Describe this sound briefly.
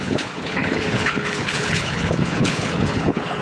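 Terex demolition excavator running hard with a steady hum, its jaw attachment crunching reinforced concrete, with clattering and crashing of concrete chunks falling onto the rubble pile.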